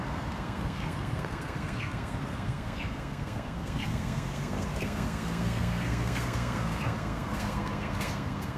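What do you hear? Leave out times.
City street noise from passing traffic.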